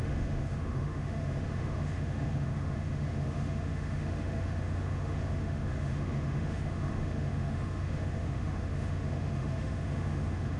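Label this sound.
boat engine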